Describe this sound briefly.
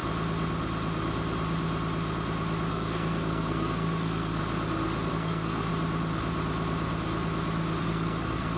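Turbo-diesel engine of a 1971 Oliver 1855 tractor idling steadily, with an even low hum and no change in speed.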